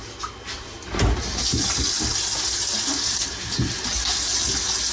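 A thump about a second in, then a kitchen faucet turned on, water running steadily into a stainless steel sink.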